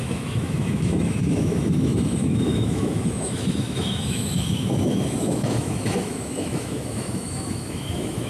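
Passenger train coach running over the rails as it pulls into a station, heard from its open window: a continuous low rattling rumble. About halfway through come a few sharp knocks and faint high wheel squeal.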